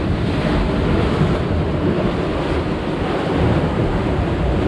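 Seawater washing and surging through the gaps between concrete breakwater tetrapods, a steady rushing noise, with wind rumbling on the microphone.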